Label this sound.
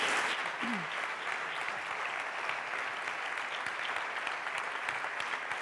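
audience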